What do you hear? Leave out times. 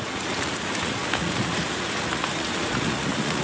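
Thunderstorm rain: a steady hiss of falling rain with scattered ticks of drops striking, over a low rumble.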